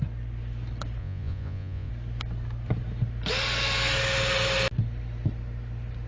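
Ridgid cordless drill running in one burst of about a second and a half, about halfway through, driving a screw into a flat metal corner brace on a wooden frame. A few light knocks and a steady low hum sit underneath.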